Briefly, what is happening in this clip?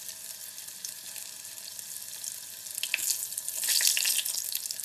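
Tofu cubes frying in hot oil in a small saucepan, a steady sizzle and crackle.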